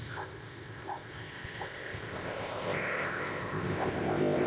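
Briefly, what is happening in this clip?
A bus approaching along the road.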